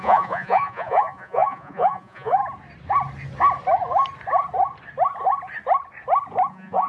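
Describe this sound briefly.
Zebras calling.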